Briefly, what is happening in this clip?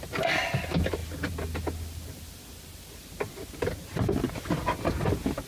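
Plastic glove box of a Ford StreetKa being pulled out of the dashboard and unclipped: scattered clicks, knocks and rustles of the trim being handled.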